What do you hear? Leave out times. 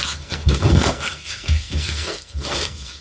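Origami paper rustling and crinkling under the fingers as it is handled, folded and pressed flat, in a run of short soft rustles.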